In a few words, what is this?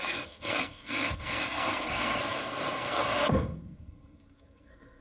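molding strip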